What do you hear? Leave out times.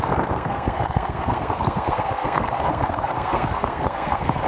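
Steady wind noise buffeting the microphone of a handlebar-mounted phone on a moving road bike, with a constant rushing hum from the ride.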